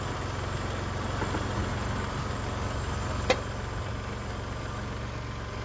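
Tractor engine running steadily at low revs as its front loader bucket pushes against a Jeep's front bumper. A single sharp click sounds about three and a half seconds in.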